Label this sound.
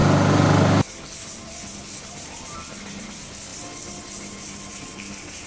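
sanding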